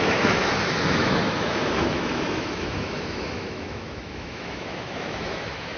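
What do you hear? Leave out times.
Small ocean waves breaking and washing up a sandy beach.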